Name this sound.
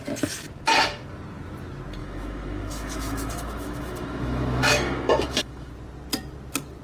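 whisk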